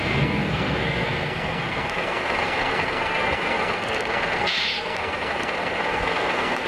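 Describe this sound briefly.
Engine sound of a radio-controlled MAN TGA scale heavy-haulage truck: a steady, even running drone as it drives slowly.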